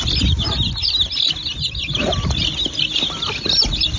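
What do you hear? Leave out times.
A crowd of newly hatched chicks peeping continuously in high, overlapping chirps. A few low thuds and rustles come from a hand handling the chicks in a straw-lined cardboard box.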